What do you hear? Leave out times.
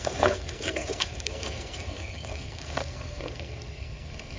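Electric RC rock crawler clawing up boulders: short bursts of motor and gear whine as the throttle is worked, with tyres scraping and clicking on rock.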